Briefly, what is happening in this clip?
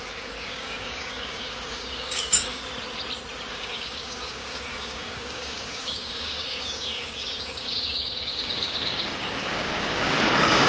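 Vehicles passing on a country road, each a swelling rush of engine and tyre noise.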